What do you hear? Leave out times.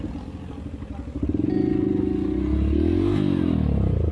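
Dirt bike engine revving in uneven throttle bursts.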